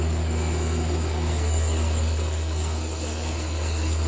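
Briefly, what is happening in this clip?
Baker 3665D portable bandsaw mill running steadily, its band blade cutting along a log.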